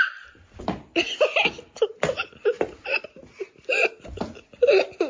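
Children giggling and laughing in short, choppy bursts, with a few knocks of movement in between.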